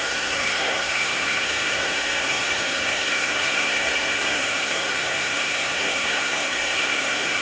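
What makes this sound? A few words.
heat gun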